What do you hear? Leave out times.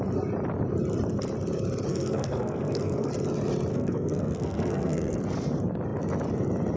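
Motorcycle engine running at a steady cruising speed.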